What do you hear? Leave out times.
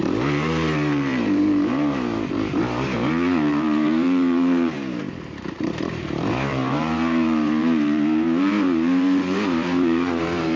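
2023 Kawasaki KX250's single-cylinder four-stroke engine revving up and down as the dirt bike is ridden along a track, heard from on board. Its pitch climbs and drops again and again with the throttle.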